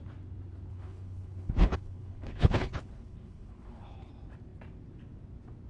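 Two loud knocks or clunks a little under a second apart, the second longer, over a steady low hum.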